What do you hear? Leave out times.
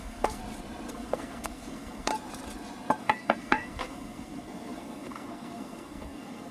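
Metal scraper paddle scraping and clicking through uncooked glutinous rice in a wooden steamer bucket.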